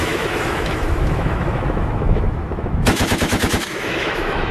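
M2 Browning .50-calibre heavy machine gun firing in short bursts. A burst ends just as the sound begins and its report dies away, then a second burst of about eight rapid shots comes about three seconds in.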